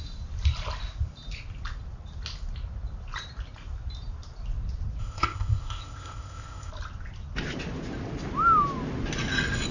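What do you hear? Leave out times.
Outdoor background sound: an uneven low rumble with scattered faint bird chirps and clicks.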